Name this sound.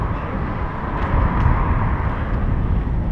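wind noise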